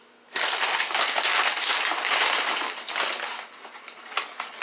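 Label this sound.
chip bag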